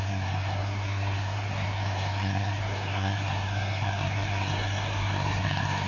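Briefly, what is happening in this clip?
Sonalika 20 hp mini tractor's diesel engine running steadily while it drives a rotavator through the soil, growing louder as the tractor comes closer.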